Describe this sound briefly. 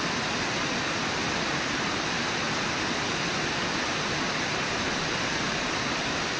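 Steady rush of the Brooks River's flowing water, an even, unbroken noise with no distinct splashes or calls standing out.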